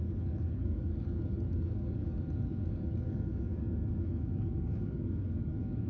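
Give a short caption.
Boeing 737-800's CFM56-7B turbofan engines at takeoff thrust, heard from inside the cabin during the takeoff roll.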